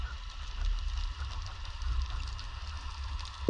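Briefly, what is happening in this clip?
Underwater sound picked up through a GoPro housing: a low rumble of moving water with scattered small clicks.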